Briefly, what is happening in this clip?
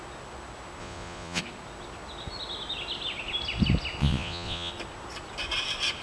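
Sporadic knocks and thumps from a pull knife (cold knife) being worked by its T-handle to cut out a windshield.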